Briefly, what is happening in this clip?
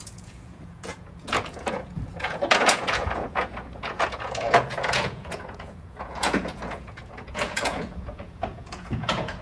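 Metal tailgate and body panels of a Land Rover Defender 110 truck being handled, giving a string of knocks and clunks.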